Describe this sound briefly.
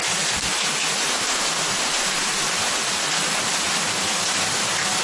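Rain falling steadily, with irregular sharp ticks of drops striking close by.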